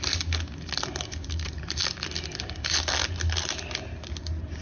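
A foil trading card pack being ripped open by hand and its wrapper crinkled: a run of irregular sharp crackles, loudest about two and three seconds in.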